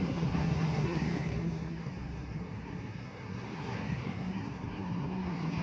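Steady low hum of a running engine, with traffic noise behind it.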